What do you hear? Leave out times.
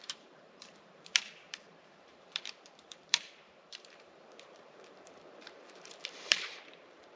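Dry sticks and branches being snapped and handled for firewood: irregular sharp cracks and clicks.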